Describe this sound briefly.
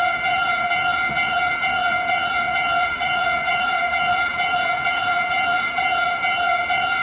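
Level-crossing warning bells ringing in a steady repeating clang as a Meitetsu 9500-series electric train passes through the crossing.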